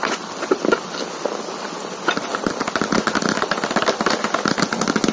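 Fingernails tapping and scratching on a plastic soda bottle and its label, heard as a quick run of small clicks and crackles. A few scattered clicks come first, then the run grows dense and louder after about two seconds.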